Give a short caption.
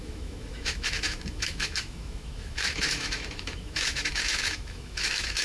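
GAN 460 M 4x4 speedcube being turned fast during a solve: bursts of rapid plastic clicking and clacking as the layers snap around, with short pauses between bursts.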